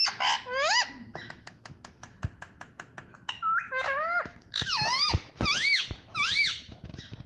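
Indian ringneck parakeet calling: loud, shrill chirps that sweep up and down in pitch, with a quick run of sharp clicks, about seven a second, in the middle, then a string of arched chirps near the end.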